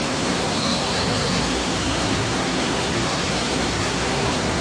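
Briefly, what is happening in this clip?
Steady, even rushing noise.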